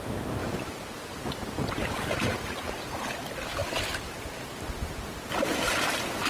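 A hooked fish thrashing and splashing at the water's surface as it is played on a rod, in several rough bursts, the loudest a little before the end.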